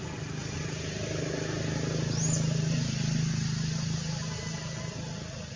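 A passing motor vehicle: a low engine hum that grows to its loudest about halfway through, then fades away.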